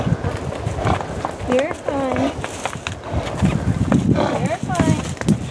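Several saddle horses walking past in single file, their hooves clip-clopping irregularly on a dirt trail.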